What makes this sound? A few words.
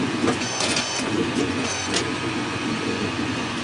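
plastic parts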